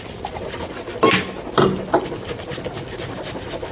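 Two short slurping sips of red wine from a glass, about one and a half seconds in, over faint scraping at the counter.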